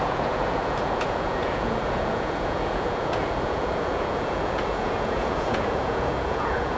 Vancouver, BC, Canada - Strathcona Pedestrian Bridge
Recorded above the train tracks on the pedestrian bridge in Strathcona.
18 March 2012, 23:00